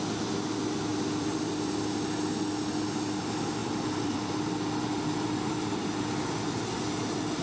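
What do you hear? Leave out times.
Claas Lexion 570 combine harvester and a Fendt tractor running side by side in the field as the combine unloads barley through its auger on the move.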